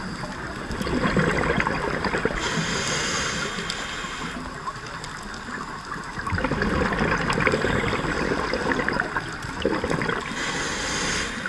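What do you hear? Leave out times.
Scuba diver's regulator breathing underwater in a slow cycle.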